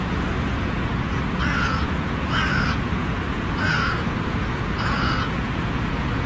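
A crow-family bird gives four harsh, separate caws about a second apart, over a steady low background rumble.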